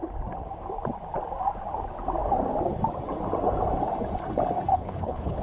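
Muffled water gurgling and sloshing picked up by a camera held underwater, dull with almost nothing above the low range.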